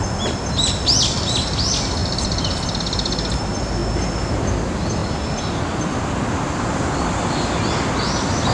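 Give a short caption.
Outdoor ambience: small birds chirping in short arched calls, over a steady high thin whine and a constant low rumble.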